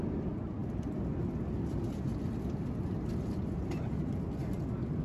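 Steady cabin noise of a Boeing 787-10 airliner in cruise: a constant low rumble of engines and airflow, with a few faint clicks about halfway through.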